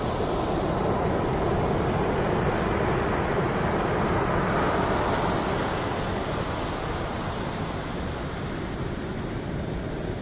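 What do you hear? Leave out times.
Heavy surf breaking on a sandy beach in a rough sea.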